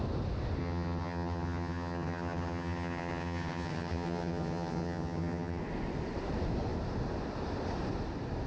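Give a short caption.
Surf breaking and washing up a sandy beach, a steady rushing wash with wind buffeting the microphone.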